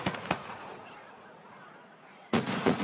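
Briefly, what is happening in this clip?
Aerial firework shells bursting at close range.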